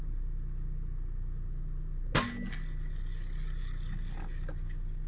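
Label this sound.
air rifle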